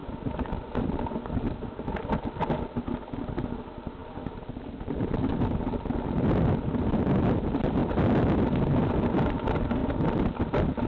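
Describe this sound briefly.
Mountain bike riding fast down a stony, leaf-covered trail: tyres crunching over dry leaves and stones, the bike rattling and clattering with many sharp knocks, and wind buffeting the microphone.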